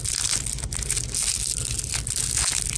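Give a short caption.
Crinkly plastic lollipop wrapper being torn and peeled off by hand.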